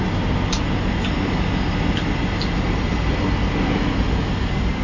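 Steady low rumble of background machinery, with a few faint clicks from eating by hand and chewing.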